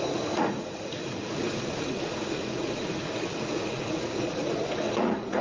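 Pancake batter frying in butter in a hot frying pan: a steady sizzling hiss, with a sharp knock about half a second in and two more near the end.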